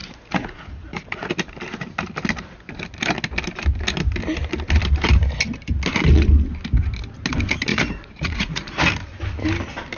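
Plastic clicks and rattles, many and irregular, from a Hot Wheels Downtown Power Plant Blast playset and a toy car being worked by hand, with low rumbles about three and a half to six and a half seconds in.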